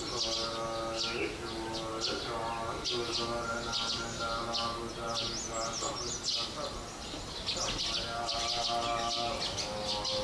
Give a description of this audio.
I have to guess at the time, but I know it was surprisingly early that we woke up to the sound of Buddhist chants being broadcast via loudspeaker over the village of Yuksom from the local temple. These chants went on for the whole day, and if my memory is correct also for the day after. The chants are punctuated by percussion/horn crescendos, and interspersed with plenty of birdsong from outside the hostel window, and the occasional cockerel crow, engine or voice from the street. Recorded on an OLYMPUS VN8600.